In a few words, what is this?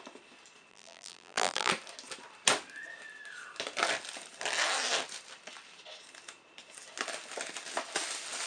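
plastic wrap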